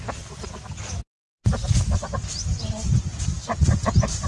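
A rooster clucking, over low thuds and rumble, with faint high bird chirps. The sound drops out for a moment about a second in.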